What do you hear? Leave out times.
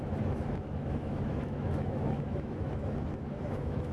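Steady engine drone and road noise of a vehicle cruising on a highway, heard from inside the cab.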